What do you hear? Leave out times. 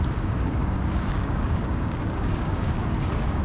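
Wind buffeting the microphone in a steady low rumble, with water lapping against the shoreline rocks.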